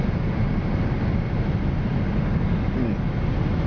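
Steady cabin noise of a Boeing 777-300ER in cruise, heard from an economy seat: an even, low rumble of airflow and the GE90 engines.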